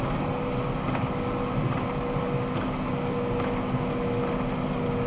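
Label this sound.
truck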